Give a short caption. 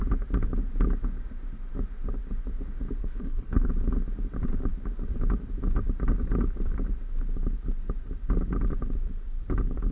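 A 2014 Ford F-150 pickup driving over bumpy sand, heard from a camera mounted outside on the truck: a deep, steady rumble with frequent irregular knocks and rattles as the truck jolts over the ruts.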